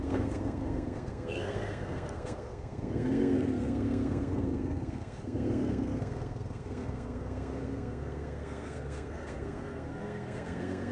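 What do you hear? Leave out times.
Single-cylinder engine of a Hero Glamour motorcycle running under way.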